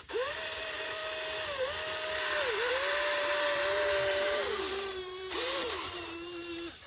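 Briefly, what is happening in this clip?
Huina RC excavator's small electric motors whining as the boom, arm and bucket move, the pitch sliding up and down and jumping with each new movement, with a few short breaks between movements.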